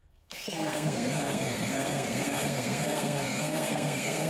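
Cordless drill running a whisk attachment, churning groundbait in a plastic bucket. It starts about half a second in, and the motor's whine wavers in pitch as it works through the mix.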